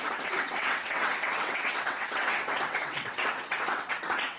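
Audience applauding: dense clapping that holds steady, then begins to thin out near the end.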